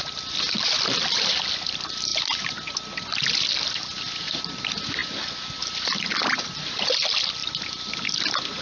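Paddle strokes in the river beside a small boat: short splashing swishes, one every second or so, at an uneven pace.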